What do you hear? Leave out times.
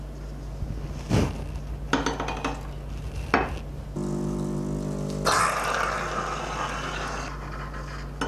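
Ferratti Ferro FCM 3605 espresso machine's Ulka vibration pump running while shots are pulled: a hum.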